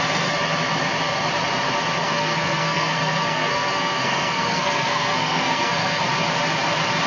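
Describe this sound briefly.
Metal lathe running under power while a carbide tool turns down the threaded shank of a steel M12 socket head cap screw to make a press-fit pin, the cut shearing off long stringy swarf.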